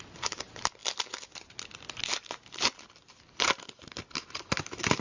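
A 2015 Topps Heritage High Number baseball card pack wrapper being torn open and crinkled by hand: a run of sharp, irregular crackles and rips.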